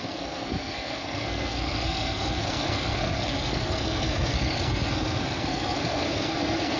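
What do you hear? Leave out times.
A pair of Class 33 diesel locomotives running, their Sulzer eight-cylinder engines growing steadily louder as the train approaches.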